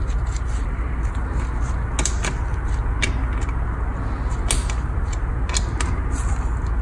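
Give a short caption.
Light, irregular metallic clicks and ticks of bolts being fitted into a Honda CR125's aluminium crankcase and run down with a wrench, with a few sharper clicks among them.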